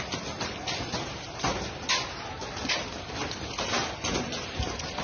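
Loud street commotion: a dense crowd noise with frequent sharp knocks and bangs, a few of them standing out about two and three seconds in.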